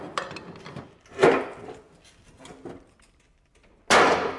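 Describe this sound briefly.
Hand tools working on the riding mower's blade and deck: light metallic clicks and knocks.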